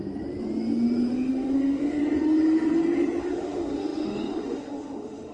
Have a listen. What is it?
Soundscapes > Urban
final tram 17
hervanta, tram